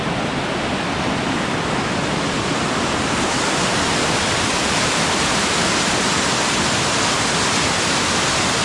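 Fast whitewater stream rushing in steady, loud rapids, its hiss growing a little brighter about two and a half seconds in.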